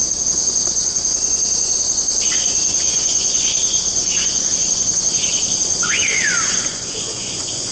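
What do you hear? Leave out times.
Tropical night insect chorus: a steady, high, continuous trilling.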